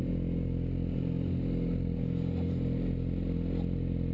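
Sportbike engine idling steadily with an even low hum.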